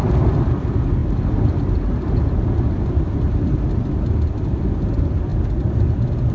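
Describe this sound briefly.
Car driving steadily along an unpaved dirt road: a continuous low rumble of engine and tyres on the dirt.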